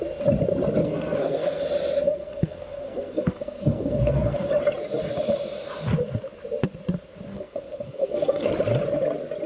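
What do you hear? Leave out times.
A scuba diver breathing underwater through a regulator.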